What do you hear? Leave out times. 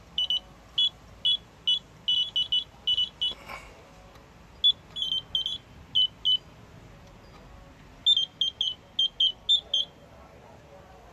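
Steve Neville Mk3 carp bite alarms bleeping as they are set off by hand. The sound comes in three runs of short, high-pitched beeps at an uneven, quickening pace, the signal of line running over the roller as it would on a bite.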